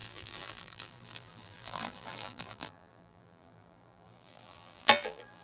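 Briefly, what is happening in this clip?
Aluminium foil packet crinkling and rustling as it is handled and lifted out of the campfire embers.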